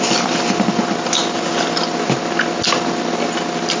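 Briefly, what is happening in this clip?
Close-miked mouth sounds of a person eating: soft chewing with scattered sharp lip and tongue clicks and smacks.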